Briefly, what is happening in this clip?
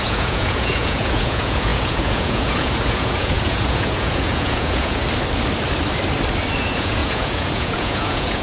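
Steady background noise with a continuous high-pitched hiss that drops out briefly now and then, and a few faint chirps.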